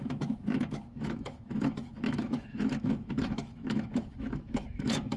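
Hand wrench tightening a brass quick-connect refrigerant line fitting on a mini-split's service valve, with repeated short metallic clicks and scrapes about twice a second and one sharper click near the end. The fitting is coming tight.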